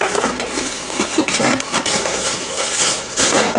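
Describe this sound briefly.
Rummaging through a wooden nightstand drawer: irregular rustling, crinkling and knocks of objects being moved about.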